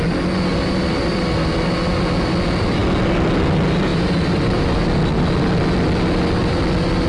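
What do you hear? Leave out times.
Syma X5C toy quadcopter's four small motors and propellers buzzing steadily in flight, heard right at the drone's onboard camera.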